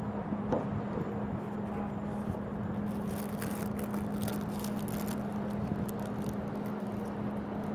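Steady city traffic noise with a constant low hum underneath, and light clicks and rustles between about three and five and a half seconds in.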